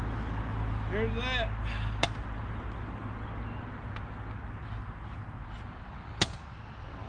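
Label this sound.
liquid pouring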